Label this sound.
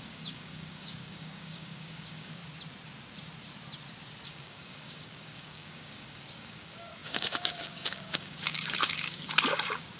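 fish splashing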